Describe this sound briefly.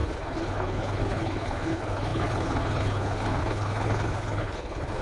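Motorcycle engine running at low speed, its pitch shifting a little now and then, with road and wind noise over it.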